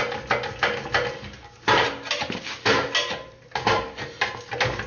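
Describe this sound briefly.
Hammer blows on a rusted-on steel brake drum of a Ford 9-inch rear axle.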